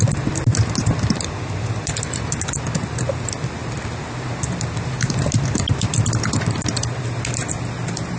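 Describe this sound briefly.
Typing on a computer keyboard in several bursts of quick key clicks, with short pauses between them.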